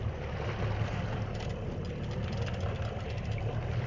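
Boat engine running slowly with a steady low hum, under a hiss of wind and water.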